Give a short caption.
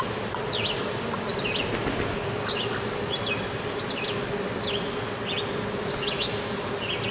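Honey bees buzzing around a hive in a steady hum.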